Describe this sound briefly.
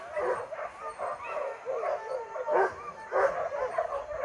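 A pack of hunting dogs yelping and baying without pause, many voices overlapping, on the chase of a wild boar.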